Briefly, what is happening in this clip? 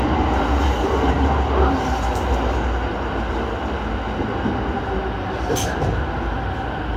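Electric commuter train running through a tunnel, heard from the front cab.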